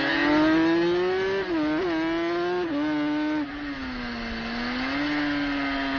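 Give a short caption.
A 350 racing motorcycle's engine, heard from on board, revved hard on track. The revs climb, drop suddenly at each gearshift, and dip and pick up again through the corners.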